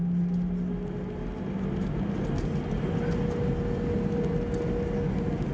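Airbus A321's jet engines running near idle while taxiing, heard inside the cabin as a steady hum over a low rumble. The hum dips slightly and shifts in pitch about a second in.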